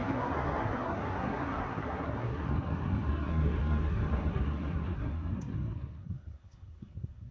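Wind rushing over the microphone, heaviest in the low end. It dies away in uneven gusts over the last two seconds, with a few faint high ticks near the end.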